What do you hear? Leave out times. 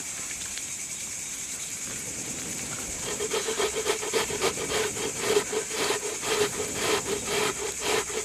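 Cucumber being grated on a hand grater into curd for raita.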